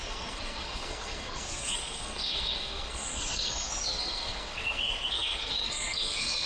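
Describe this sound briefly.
Small cage birds, canaries and finches, chirping in quick high notes that come in three bouts over a steady background hiss.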